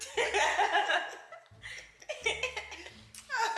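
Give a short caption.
Women laughing hard in repeated bursts.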